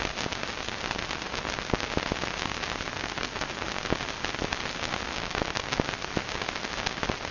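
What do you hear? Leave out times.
Radio static.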